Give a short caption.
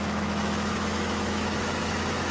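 Tatra 8x8 off-road truck's air-cooled diesel engine revving hard under load in mud.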